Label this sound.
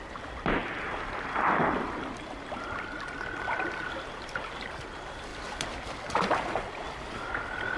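frog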